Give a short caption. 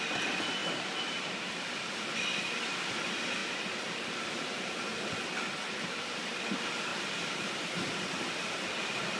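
Beer bottling line running: a steady loud din of glass bottles clinking and rattling as they crowd along chain conveyors, over a steady high machine whine.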